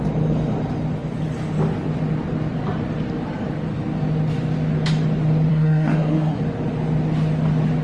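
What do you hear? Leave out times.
Steady low mechanical hum of a supermarket's refrigerated display cases and store machinery, with a few faint clicks.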